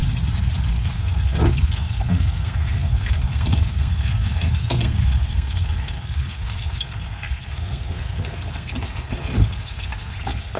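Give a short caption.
Meat sizzling faintly in a pan on a wood stove's top, with a few light clicks of a utensil against the pan.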